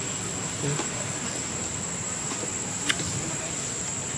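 Steady high-pitched insect drone from the surrounding forest, with one sharp click about three seconds in.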